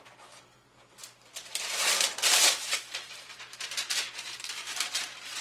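Sheets of pop-up parchment paper rustling and crinkling as they are pulled from their box and laid over a foil pan, loudest about two to three seconds in.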